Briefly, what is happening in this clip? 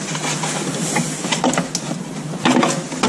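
Scattered plastic clicks and knocks of electrical connectors being unplugged and intake parts being handled in a car's engine bay.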